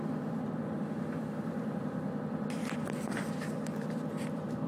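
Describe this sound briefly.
Steady running noise of a moving train heard from inside the carriage, a low hum over an even rumble.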